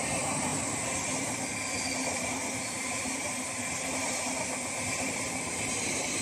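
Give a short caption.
Greater Anglia electric multiple-unit train running along the platform close by.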